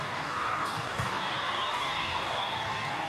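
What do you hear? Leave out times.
Volleyballs being hit and bouncing, with a general hubbub of players' and spectators' voices echoing in a large multi-court sports hall.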